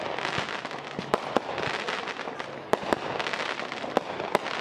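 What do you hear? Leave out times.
Fireworks display.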